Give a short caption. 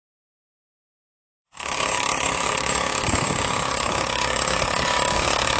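Soil-sampling drill rig's engine running steadily with mechanical noise, heard in four separate stretches cut apart by silent gaps; in the later stretches a strong steady low hum sits under the noise.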